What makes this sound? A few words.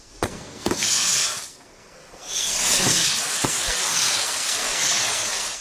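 firework rockets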